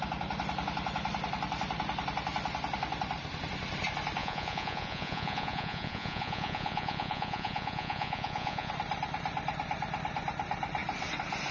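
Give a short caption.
Engine of a hydraulic dump carrier running steadily with a fast, even chugging pulse.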